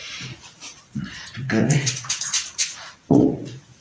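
A person's voice making short murmured, wordless vocal sounds, the loudest starting abruptly a little after three seconds in.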